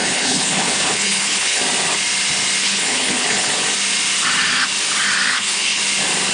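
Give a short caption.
Belt grinder running, with a steady hiss as the edge of a forged steel blade is ground against the abrasive belt and a steady motor hum underneath.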